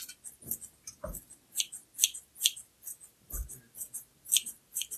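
Kitchen scissors snipping fresh basil leaves, a string of faint, quick snips about two a second.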